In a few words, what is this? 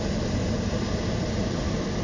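balloon burner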